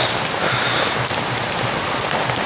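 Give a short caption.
Wood campfire crackling, with a few sharp pops.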